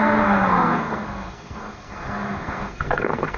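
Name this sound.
bus engine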